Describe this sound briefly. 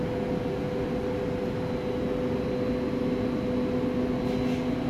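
Three-phase motor running steadily on a variable frequency drive: a steady electrical hum with a thin high whine above it. A few short, faint high ticks come and go.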